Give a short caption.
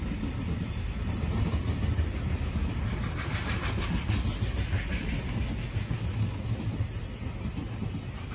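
Container flat wagons of a freight train rolling past.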